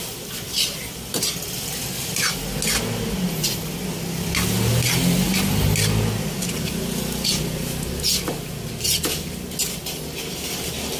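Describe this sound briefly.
A metal spatula stirring a thick saucy pork igado in a wok, with irregular clinks and scrapes against the pan over a light sizzle.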